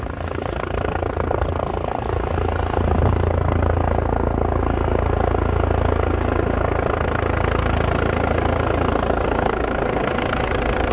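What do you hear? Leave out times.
Several Airbus EC135 and H145 twin-turbine police helicopters running close by as they hover and come in to land: loud, steady rotor noise with a high turbine whine above it.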